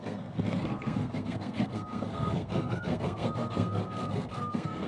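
Frost being scraped off a car windscreen by hand, a rapid gritty scraping of fingers over the iced glass, over a steady low engine hum. A thin wavering whistle-like tone joins about a second in.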